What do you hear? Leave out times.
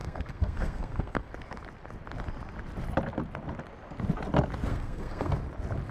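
Heavy rain falling on the lake and kayak, with frequent knocks, bumps and rustling as a rain jacket rubs against the camera's microphone.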